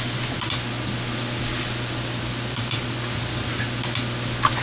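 Computer mouse button clicked three times, each a quick pair of sharp clicks, with a fainter click near the end, over near silence.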